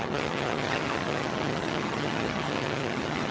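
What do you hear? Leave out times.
Loud, steady wind rush buffeting the microphone of a motorcycle ridden at about 87 km/h in fifth gear, with the engine barely standing out beneath it.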